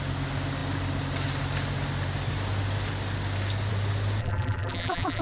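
Jeep engine running steadily at low speed, a low hum heard from inside the cab. Near the end, a brief high-pitched voice breaks in with a quick run of about five short sounds.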